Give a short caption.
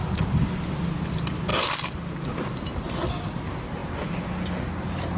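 Eating at the table: chewing and small clicks.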